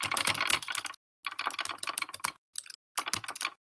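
Typing on a computer keyboard: quick runs of key clicks broken by a few short pauses.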